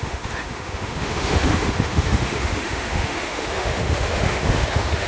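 Small waves washing up on a sandy shore, with wind rumbling on the microphone. The wash grows a little louder about a second in.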